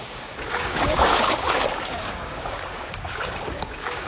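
Shallow sea water sloshing and splashing, swelling to its loudest about a second in, with a low thud near the end.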